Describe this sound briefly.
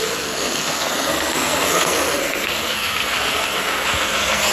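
Lima OO gauge model GWR railcar running on the layout track: the motor bogie whirring and the wheels rumbling on the rails, swelling and fading in loudness as it goes round, running smoothly after its repair.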